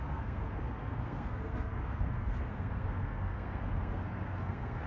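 Steady rumble of road traffic with cars passing, mostly low-pitched and even, with no sharp events.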